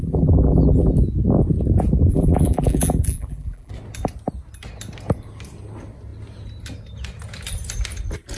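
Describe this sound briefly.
Harnessed mules shifting and stepping on a wooden plank barn floor.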